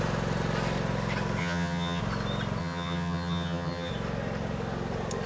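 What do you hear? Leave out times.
Riding lawn mower engine running steadily, growing fainter as the mower moves away. A bird chirps repeatedly over it.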